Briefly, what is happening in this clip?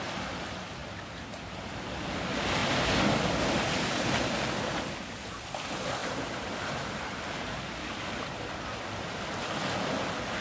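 Gentle surf breaking and washing in over black volcanic rocks and sand at the shoreline, a steady wash of water that swells and eases as each wave comes in and drains back.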